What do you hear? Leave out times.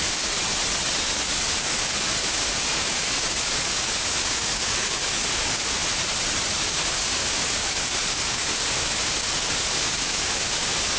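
Steady, fairly loud static hiss with no other sound: electrical noise on the recording's audio input.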